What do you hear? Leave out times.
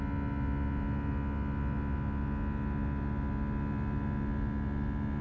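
Airbus A320 passenger cabin in flight: the jet engines' steady drone, a deep rumble with several steady humming tones above it.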